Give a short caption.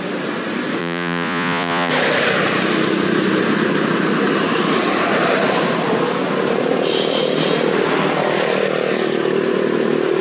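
A motor engine passing by.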